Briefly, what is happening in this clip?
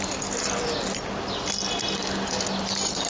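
Light metallic jangling and clicking in scattered short bursts, over a faint steady low hum.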